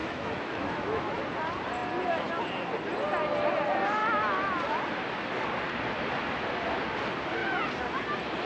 Rue Saint-Sulpice, Montréal, QC, Canada - Notre-Dame Basilica of Montreal & Place D’Armes
Recording of multiple groups of people playing and enjoying their time in the public space across the Basilica. Multiple languages are being spoken, highlighting some of the cultural diversity Montreal represents. A bell is struck in the background.
Montréal, Québec, Canada